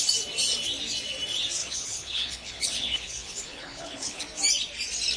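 Many caged budgerigars and other small birds chattering together: a dense, continuous run of short high chirps and squawks.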